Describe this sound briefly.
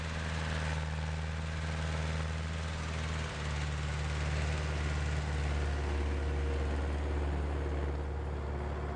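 Ursus C-360 tractor's four-cylinder diesel engine working under load as it pulls a cultivator through wet soil.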